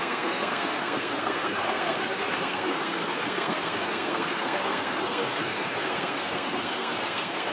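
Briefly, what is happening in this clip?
Shallow rocky stream rushing and splashing over stones, a steady rush of water.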